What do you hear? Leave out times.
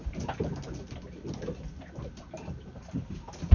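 Footsteps on a wooden boat's cabin floor and teak deck, with small creaks and clicks.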